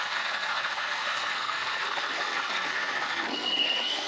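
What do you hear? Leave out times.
Cordless Milwaukee M18 FUEL drill spinning an ice auger through lake ice, a steady grinding run as the blades chew the ice into chips.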